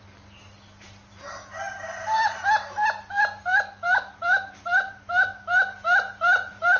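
Newborn baby monkey crying: a run of short, repeated cries at about three a second, starting softly about a second in, growing loud, and stopping shortly before the end.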